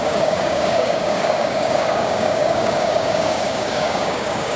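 A train running along the rails: steady rail noise with a single held tone over it, easing off slightly near the end.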